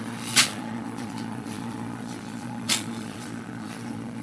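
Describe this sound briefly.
A steady low hum with scattered light clicks and knocks.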